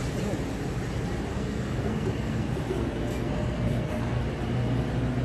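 Steady low hum of a passenger train standing at a station halt.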